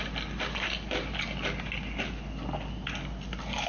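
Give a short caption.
Eating fried seafood: a run of crunchy bites and chewing.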